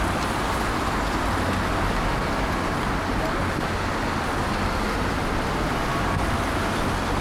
Dame Street, Dublin, Co. Dublin, Ireland - The Sunken Hum Broadcast 112 - Church Bells and City Traffic - 22 April 2013
Christchurch Cathedral in Dublin. Bells, voices, traffic, horsehoofs.
Republic of Ireland, European Union, 21 April 2013, 15:00